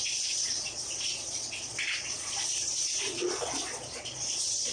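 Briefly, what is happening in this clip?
Water poured from a plastic jug over a dog's wet coat and splashing onto a tiled floor: a dog being bathed.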